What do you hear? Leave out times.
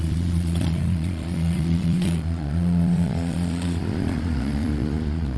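A red JLD cordless drill running in short bursts as it drives screws into the blue plastic housing of a corded drill.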